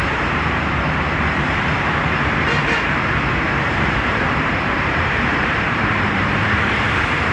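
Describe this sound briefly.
Steady outdoor road-traffic noise.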